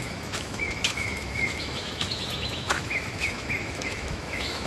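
A few footsteps on a concrete path, loudest about a second and two and a half seconds in, while a bird calls in runs of short notes at one steady pitch, jumping higher for a moment in the middle, over a steady outdoor background hiss.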